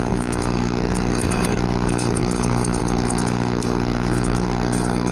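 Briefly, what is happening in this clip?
Steady machine hum throughout, with a few faint, crisp snips of barber's scissors cutting hair over a comb.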